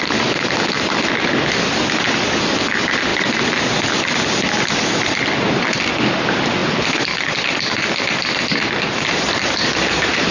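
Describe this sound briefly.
Electric arc welding.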